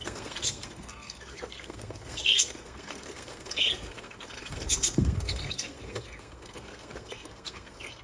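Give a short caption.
A flock of budgerigars chirping in many short, sharp calls while they feed on fresh grass, with rustling and wing flutters among them.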